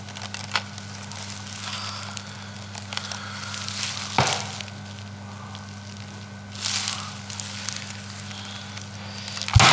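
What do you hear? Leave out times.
Handling noise close to a microphone: faint rustling and clicks as a camcorder and loose ribbons of tape are moved about.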